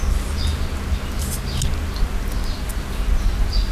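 A single sharp computer-mouse click about two seconds in, over a low steady hum, with a few faint high chirps in the background.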